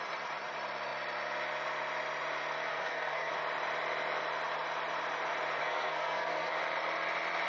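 Inline-four sport motorcycle engine running steadily on the move, its pitch and loudness rising slightly near the end as it gently picks up speed, with wind and road noise on the onboard microphone.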